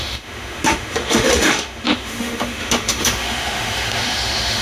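A metal pot knocking and scraping against a gas stove's grate as it is handled on the burner: a handful of sharp clanks about one to three and a half seconds in, over a steady low hum.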